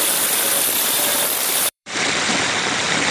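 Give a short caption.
Angle grinder grinding steel.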